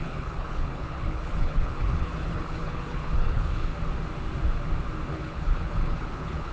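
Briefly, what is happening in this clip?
Steady background noise: a low rumble and hiss of room tone that holds even throughout, with no distinct events.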